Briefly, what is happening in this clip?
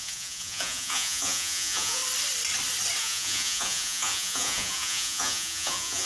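Onion and capsicum sizzling in a kadai while a metal spoon stirs and scrapes through them, clicking often against the pan.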